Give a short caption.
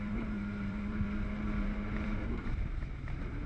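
Sea-Doo jet ski engine running at a steady cruise.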